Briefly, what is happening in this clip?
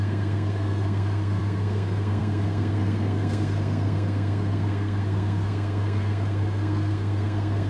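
A steady low hum with a faint hiss behind it.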